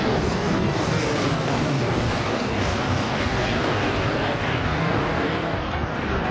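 Four turbofan engines of a USAF C-17 Globemaster III, a loud, steady jet noise as the big transport banks low overhead.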